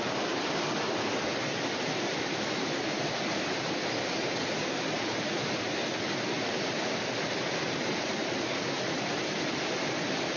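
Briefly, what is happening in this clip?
Stream water rushing and splashing over rocks in a small cascade, a steady noise with no breaks.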